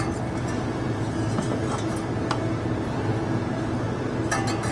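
Scattered metallic clicks and clinks from a hand tool and the aluminium fan blade as the blade is worked off a condenser fan motor's shaft, with a cluster of clinks near the end. A steady low hum runs underneath.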